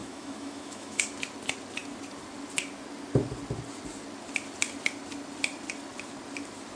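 A dozen or so sharp, snapping clicks, scattered irregularly in two clusters, with a dull thump about three seconds in and another near the end, over a faint steady low hum.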